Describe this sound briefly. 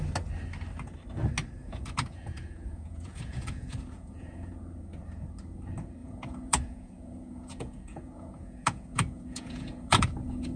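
Irregular small clicks and taps of a screwdriver working against the plastic clip of a wiring connector under a Smart Forfour's steering-column stalk housing.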